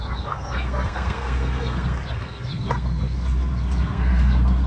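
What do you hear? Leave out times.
Domestic hens clucking.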